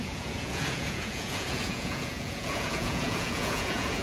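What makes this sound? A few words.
conveyor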